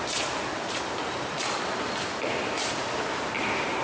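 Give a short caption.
Sneakers tapping and scuffing on a hard tiled floor: about a dozen irregular light taps.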